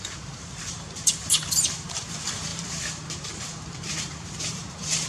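Infant long-tailed macaque crying in short, high-pitched squeaks, three in quick succession about a second in, then more every half second or so. A steady low hum runs underneath.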